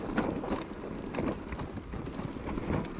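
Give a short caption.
Enduro mountain bike riding rough trail: tyres crunching over rocks and roots while the frame, chain and components rattle and clatter continuously, with many sharp knocks.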